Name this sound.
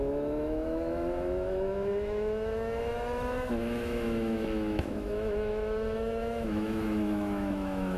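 motorcycle engine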